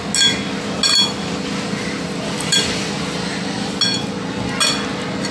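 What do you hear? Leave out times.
Glass mixing bowl clinking as a hand mixes and kneads flour and water into dough inside it.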